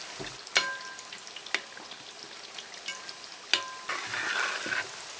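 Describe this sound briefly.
Boiled beef pieces deep-frying in hot oil in a large metal pot: a steady sizzle.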